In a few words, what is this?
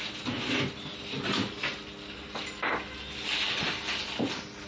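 kitchen clatter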